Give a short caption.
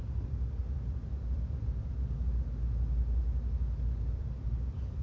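Steady low rumble of a moving passenger train car heard from inside, the wheels rolling on the rails.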